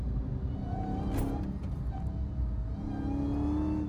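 Supercharged V8 of a Dodge Hellcat running hard: a deep, loud rumble with the engine note rising and falling as it accelerates.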